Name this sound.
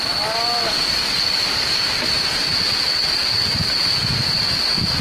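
insect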